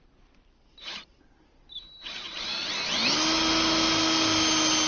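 Cordless drill starting up about halfway through, its whine rising in pitch and then holding steady as it drills a screw hole through the boat's fiberglass deck.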